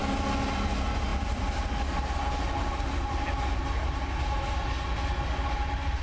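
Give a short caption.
Loaded coal train of hopper cars rolling past close by, a steady heavy rumble of wheels on the rails.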